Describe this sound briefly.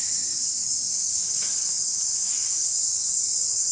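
Steady, loud high-pitched drone of an insect chorus.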